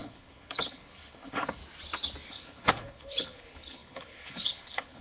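Plastic knocks and clicks as a plastic mirror guard is pushed and worked onto a van's door mirror housing, with the sharpest click a little past two and a half seconds in.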